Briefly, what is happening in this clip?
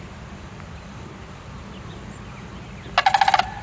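Sandhill crane calling.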